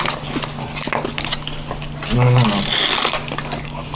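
Table sounds during a meal: a few sharp clicks and knocks of cutlery and dishes, a short hum of a voice about two and a half seconds in, and a brief crinkly rustle near three seconds as a foil drink pouch is squeezed and sucked empty.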